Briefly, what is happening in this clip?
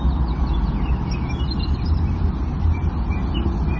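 Small birds chirping and twittering, many short calls scattered throughout, over a steady low background rumble.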